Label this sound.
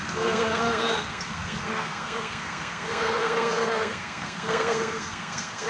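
bumblebee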